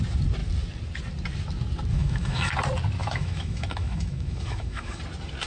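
A glued-on vapor barrier sheet being peeled off a car's inner door panel, the adhesive letting go in scattered crackles and ticks, with one louder crackle about two and a half seconds in, over a low steady rumble.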